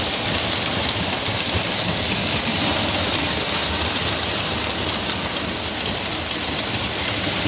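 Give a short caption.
Lionel O-gauge electric model trains running on tubular three-rail track: a steady rumble and rattle of metal wheels on the tin rails and the locomotives' motors.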